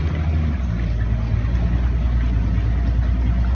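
Outboard motor of a bass boat running steadily under way, a low, even engine drone.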